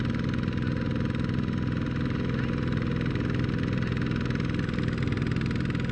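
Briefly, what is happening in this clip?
Two-wheel walking tractor's single-cylinder diesel engine running steadily as it hauls a loaded trailer through deep mud.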